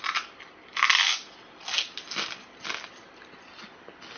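Biting into and chewing a crunchy fried snack chip: a loud crunch about a second in, then several smaller crunches as it is chewed.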